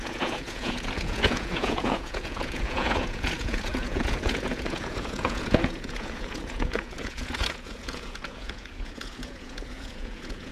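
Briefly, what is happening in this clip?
Mountain bike riding fast down a dirt and rock trail, heard from a handlebar-mounted action camera: wind buffeting the microphone with a steady low rumble, and tyres crunching over the ground while the bike rattles and knocks over bumps.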